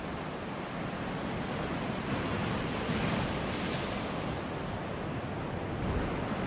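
Sea surf washing and breaking against the rocks at the foot of the cliffs, a steady rushing that swells a little midway.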